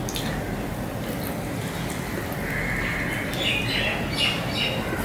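Eating by hand: fingers working rice and curry, a mouthful taken and chewed, over steady room noise. From about two and a half seconds in there is a high-pitched sound in a few quick notes, the loudest thing here, from a source that cannot be named.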